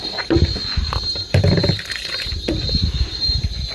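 Large wooden spoon stirring and scooping rice pudding in a cast-iron pot, with three knocks about a second apart as the spoon strikes the pot.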